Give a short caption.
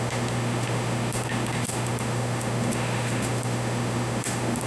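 Lock picking on a Master Pro Series 6270 padlock: a pick working the six-pin core, which has security pins, under a tension wrench, giving a few scattered sharp metallic clicks.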